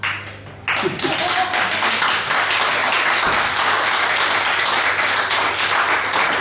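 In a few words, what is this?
applause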